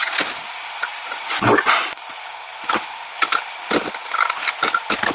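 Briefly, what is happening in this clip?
Irregular small clicks and knocks of hand-held metal and plastic parts: a SpaceNavigator's metal base and plastic top being worked apart, with its cable tugged through the grommet in the base. Some knocks are sharper and louder than others.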